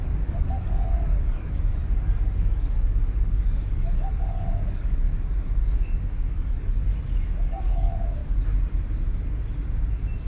慈濟醫院花蓮院區, Taiwan - birds sound
Aircraft flying through, Environmental sounds, birds sound
Binaural recordings
Zoom H4n+ Soundman OKM II
24 February 2014, 10:34